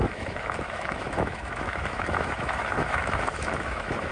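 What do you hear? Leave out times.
Electric fat bike riding along a gravel road: the wide tyres crunch over the gravel with frequent small rattles and knocks, and wind buffets the microphone.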